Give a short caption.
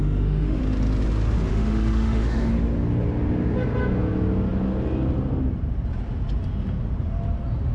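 Road traffic.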